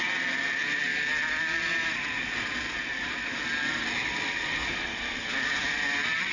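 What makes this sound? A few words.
dirt bike engine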